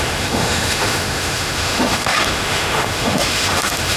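Hand trowel digging and scraping in dry, freshly tilled garden soil: a few short gritty scrapes, the loudest a little past halfway.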